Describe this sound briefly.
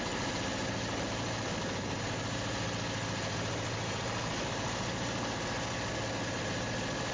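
Fishing boat's engine running steadily, a constant deep hum with no change in speed.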